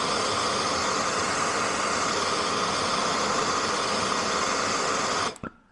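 Handheld gas blowtorch burning with a steady hiss as it heats a thick steel bar to a red glow; the flame cuts off suddenly near the end.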